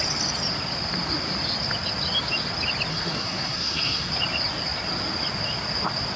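Crickets trilling faintly and steadily at one high pitch, with scattered short chirps and a single brief click about five and a half seconds in.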